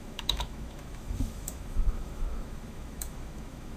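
Computer keyboard keystrokes and mouse clicks: a quick cluster of clicks about half a second in, then single clicks near the middle and a little after three seconds, over a faint low rumble.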